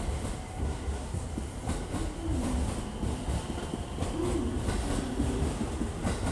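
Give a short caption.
JR West 225 series and 223 series electric multiple unit accelerating away from a platform.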